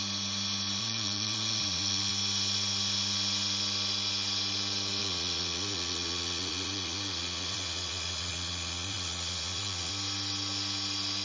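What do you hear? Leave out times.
Cordless Ryobi dual-action polisher running steadily under load during a cutting pass with compound. A low, even motor hum with overtones, swelling slightly in loudness now and then.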